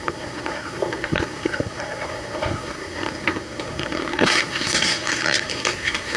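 Puppies scrabbling about: scattered light clicks and taps of small paws and claws on bedding and a plate. There is a sharper knock about four seconds in, and the taps come more often after it.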